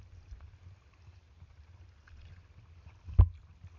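Kayak moving through choppy water with a steady low rumble of wind on the microphone. About three and a half seconds in there is a single loud thump against the kayak's hull.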